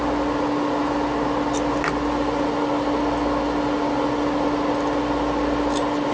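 Steady fan-like hum with one constant tone from running bench test equipment, with a couple of faint light clicks about one and a half seconds in as small SMA coaxial connectors are handled.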